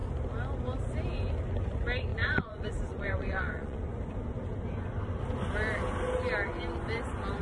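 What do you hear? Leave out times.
Steady low drone of an RV's engine and road noise heard from inside the cab while driving slowly, with the heater running on full to keep the engine from overheating.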